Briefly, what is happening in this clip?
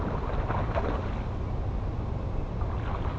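Steady wind rumble on the microphone.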